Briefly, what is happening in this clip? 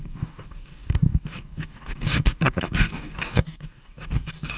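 Close handling noise on a GoPro as a squirrel monkey grabs and clambers on it: irregular knocks, taps and scraping of hands and claws on the camera housing.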